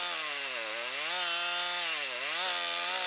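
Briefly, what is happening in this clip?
Large two-stroke Husqvarna chainsaw cutting through a big poplar trunk.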